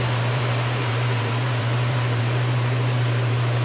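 Baking soda and vinegar fizzing in a full bathtub, a steady even hiss like rushing water, over a constant low hum.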